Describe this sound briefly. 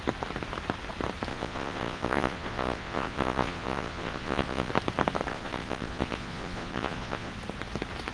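Steady rain pattering on an umbrella held overhead, with many sharp, irregular drop strikes and a few heavier clusters of drops.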